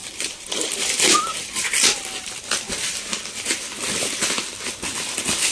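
Clear plastic packing crinkling and rustling as it is pulled and peeled by hand from a stack of comic books. The crackling is irregular, with two sharper, louder crackles about one and two seconds in.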